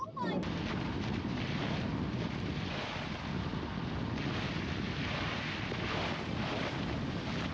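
Wind rushing over an outside-mounted camera's microphone together with tyre hiss and spray from a car driving on a wet road; a steady, loud rush that starts and stops abruptly.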